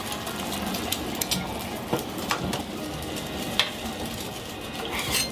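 Eggs sizzling as they fry in a steel egg ring on a flat-top griddle, with several sharp metallic clinks and knocks, most of them in the second half.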